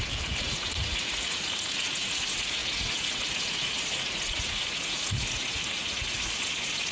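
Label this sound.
frying food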